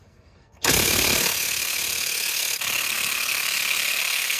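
DeWalt XR cordless impact wrench, on a long extension, hammering steadily on a front shock-absorber bolt. It starts about a second in and keeps going without breaking the over-tightened bolt loose.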